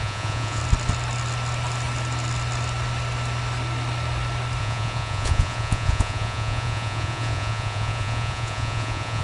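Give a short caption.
Steady electrical hum and hiss from a desk microphone.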